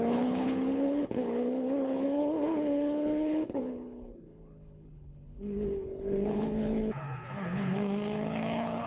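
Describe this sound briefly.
Ford Ranger rally-raid race truck driven hard on a dirt track, its engine revving up and falling back again and again through gear changes.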